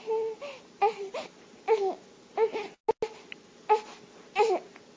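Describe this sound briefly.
High crying calls.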